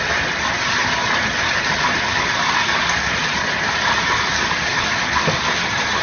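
Water running steadily into a bathtub from the tap, an even rushing hiss with no pauses.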